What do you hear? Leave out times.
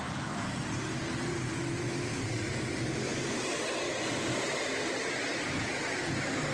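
A field of dirt late model race cars at racing speed just after the green flag, their V8 engines running together in one loud, continuous blend as the pack circles the track.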